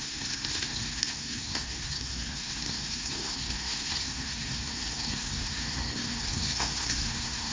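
Food sizzling steadily on a Blackstone flat-top griddle as bacon, halloumi, zucchini and tortellini fry, with a few faint clicks of metal tongs against the griddle.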